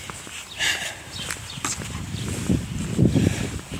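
Walking sounds picked up by a handheld tablet's microphone: footsteps with low, uneven rumble and handling noise, louder in the second half.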